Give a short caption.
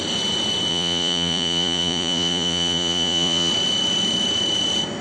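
Robot fiber laser welding head giving a steady high-pitched whine during a weld pass.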